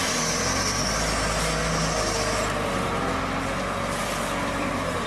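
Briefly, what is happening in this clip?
Heavy diesel earthmoving machines running, in three short cuts. First a crawler bulldozer's engine runs steadily while it pushes sand.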